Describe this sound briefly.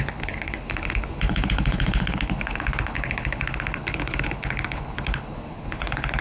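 Typing on a Royal Kludge R75 mechanical keyboard fitted with lubed RK Brown tactile switches.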